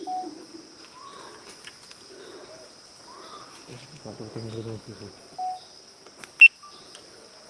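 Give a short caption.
Steady high-pitched drone of forest insects.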